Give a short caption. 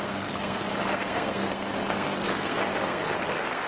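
Rushing airflow and the running electric motor and propeller of a Skywalker FPV plane in flight, picked up by its onboard nose camera.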